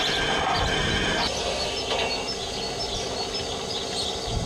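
Small birds chirping over steady outdoor background noise; the background thins out about a second in.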